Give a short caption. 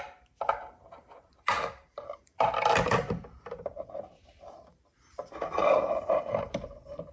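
Handling noise: scattered clicks and knocks.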